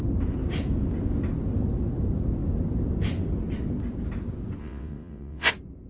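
A dense, low rumbling drone that fades away over the last couple of seconds, with a few faint soft taps in it. About five and a half seconds in comes a single sharp click, the button of a Sony portable stereo being pressed just before it starts playing.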